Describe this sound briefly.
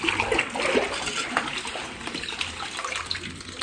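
Shallow water sloshing and splashing as a hand net is swept through it and legs wade about, in uneven surges.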